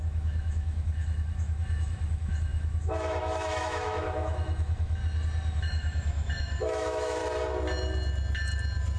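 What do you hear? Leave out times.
Diesel freight locomotive's horn sounding a series of blasts.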